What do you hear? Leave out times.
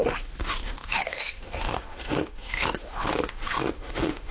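Thin ice being bitten and crunched close to the microphone.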